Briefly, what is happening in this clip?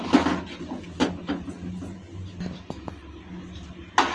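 Metal ladle stirring and scraping through sambar in a dark-coated kadai, with scattered clinks of the ladle against the pan, over a steady low hum.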